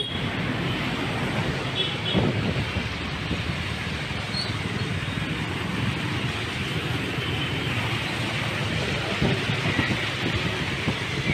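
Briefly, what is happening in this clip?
Scooter wheels cutting through floodwater on a flooded road, a steady rush of splashing water and wind.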